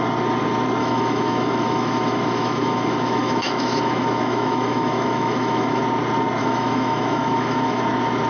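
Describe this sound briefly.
Small woodturning lathe running steadily, its motor humming on several steady tones.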